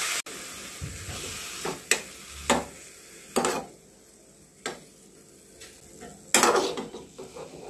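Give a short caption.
Mint leaves sizzling in oil in a small aluminium pan as a steel spoon stirs and scrapes them.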